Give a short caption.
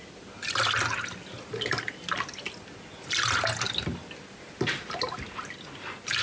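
Homemade fermented lemonade ladled through a metal mesh strainer into a plastic jug.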